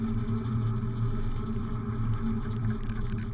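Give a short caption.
Wind rushing over a handlebar-mounted camera and the rolling noise of a beach cruiser bicycle being ridden through city traffic.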